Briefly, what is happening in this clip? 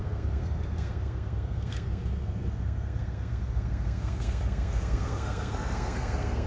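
Outdoor harbour-quay ambience: a steady low rumble.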